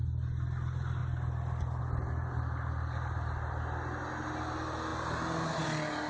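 A BMW accelerating down the track toward the listener, its engine growing louder and loudest about five and a half seconds in as it passes close, then easing off. A steady low hum runs underneath.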